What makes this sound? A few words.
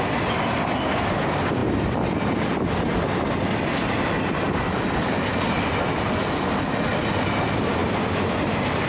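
freight train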